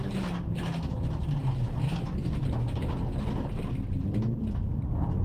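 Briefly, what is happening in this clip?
Rallycross car engine heard from inside the cockpit at race pace, its pitch climbing and dropping repeatedly through gear changes and lifts.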